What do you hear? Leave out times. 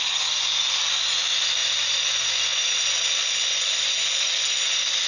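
Angle grinder with a segmented diamond blade cutting into a large masonry block.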